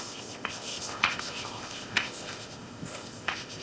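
Chalk writing on a blackboard: a faint scratching of the chalk, broken by four short, sharp taps as the chalk strikes the board at the start of strokes.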